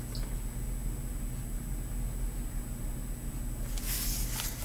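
Steady low electrical hum with a faint high-pitched whine: the room and recording background, with no other source. A brief hiss about four seconds in.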